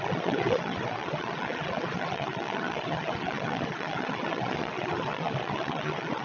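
Steady rushing background noise, with a brief tick just over half a second in.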